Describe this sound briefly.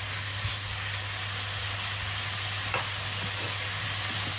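Garlic sprout and prawn stir-fry sizzling in a pan while being stirred.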